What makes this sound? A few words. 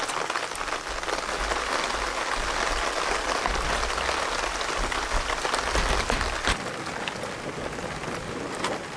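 rain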